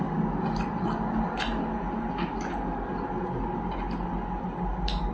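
Eating sounds: scattered small wet clicks and smacks from chewing and from fingers picking flesh off a fried fish, about one a second, over a steady low hum.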